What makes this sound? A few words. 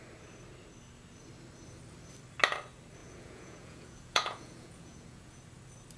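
crankshaft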